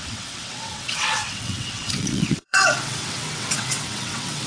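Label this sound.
rooster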